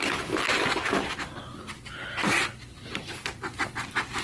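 Dogs nosing through a cardboard subscription box of plastic-wrapped treats and toys: scattered rustling and light knocks, the loudest within the first second and another about two and a half seconds in, then only faint small rustles.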